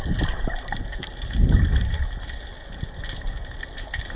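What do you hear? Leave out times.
Water sloshing and gurgling around the camera.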